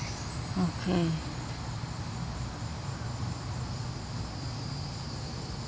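Steady high-pitched buzzing chorus of cicadas.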